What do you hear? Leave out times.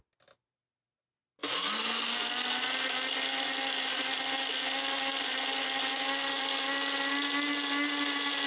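Cuisinart electric burr coffee grinder grinding coffee beans at a drip-grind setting.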